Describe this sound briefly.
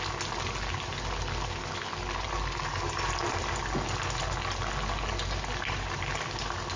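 Poha cutlets deep-frying in oil in a steel kadhai on a low flame: a steady sizzle of bubbling oil.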